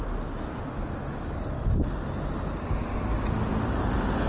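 Street traffic noise with wind on the microphone, and a single dull thump about two seconds in.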